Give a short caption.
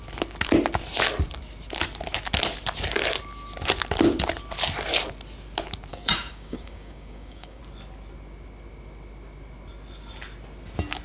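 Silicone spatula working egg into creamed butter, sugar and honey in a glass bowl for pound cake batter. A few soft scrapes and taps come first.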